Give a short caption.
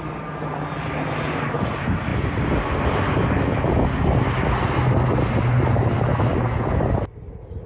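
Fixed-wing firefighting air tanker flying over.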